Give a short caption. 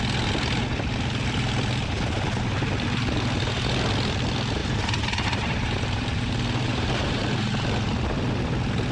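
Harley-Davidson Shovelhead V-twin engine on a chopper running loud and steady on the move.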